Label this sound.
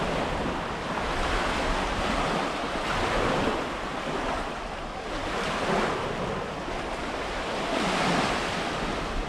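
sea waves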